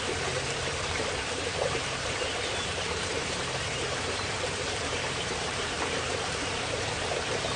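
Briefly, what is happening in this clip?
Steady rushing of a creek and waterfall spilling down a rocky gorge, with a few faint high chirps.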